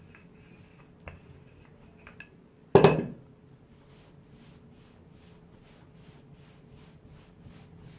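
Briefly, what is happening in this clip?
Wooden rolling pin working scone dough on a wooden tabletop.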